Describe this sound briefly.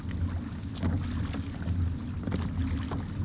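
Surfski being paddled: the carbon paddle blades splash into the water on alternate sides in a steady rhythm, over water rushing along the hull. Wind on the microphone adds a constant low rumble.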